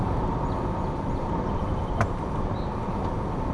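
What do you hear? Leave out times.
2014 Toyota 4Runner SR5 driving over a rocky dirt trail: steady engine and tyre noise from its 4.0-litre V6 and tyres on gravel.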